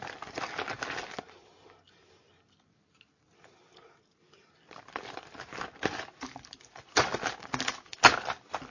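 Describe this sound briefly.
A clear plastic makeup pouch being rummaged through by hand: crinkling and rustling of the plastic with sharp clicks of small items knocking together, in irregular bursts.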